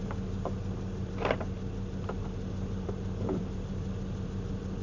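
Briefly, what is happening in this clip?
Truck engine idling steadily while rocky dirt and stones are scraped and dug away by hand at a stuck wheel.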